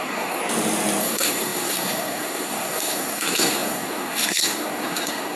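Wooden chopsticks tapping and clicking against a nonstick rectangular omelette pan and a ceramic plate as pieces of fried shrimp tempura are lifted out. There are a handful of sharp taps, the loudest about four and a half seconds in, over a faint steady hiss that starts about half a second in.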